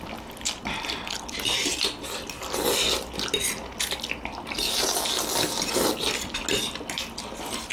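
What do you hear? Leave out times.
Forks clinking and scraping on ceramic plates while several people slurp soupy noodles quickly. The clicks and short slurps come thick and fast, on and off throughout.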